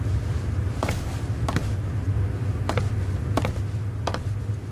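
Slow hard-soled footsteps on stone: about six sharp, separate steps, roughly one every 0.7 seconds, over a steady low hum.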